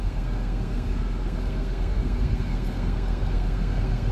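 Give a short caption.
Steady low rumble inside the cabin of a 2023 Chrysler Pacifica minivan rolling slowly forward.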